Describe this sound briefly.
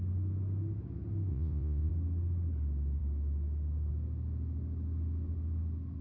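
Orion VII city bus under way, its engine running with a loud, low drone.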